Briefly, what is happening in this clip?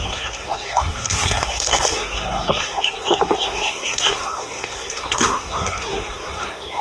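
Young ducks peeping in a steady run of short, high chirps. A few sharp knocks come through as well.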